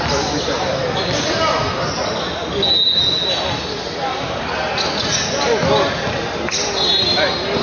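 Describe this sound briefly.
Indoor basketball game sounds in a large, echoing gym: a basketball dribbling on the hardwood court amid many voices of players and spectators talking and calling out, with a few short high squeaks scattered through.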